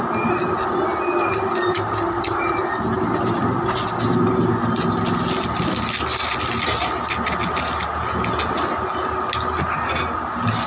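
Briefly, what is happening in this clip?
Crunchy chicharon (fried pork rinds) being chewed close to the microphone, with scattered sharp crunches and the crinkle of a plastic bag as pieces are taken out.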